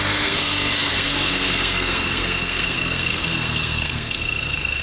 Under the tree, Bird calls, Insect sounds
Puli Township, 桃米巷48號